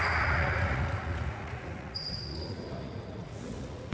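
Basketball game on an indoor court: a ball bouncing and short high sneaker squeaks on the floor, with a sharp knock about four seconds in. Crowd and voice noise fades away over the first second.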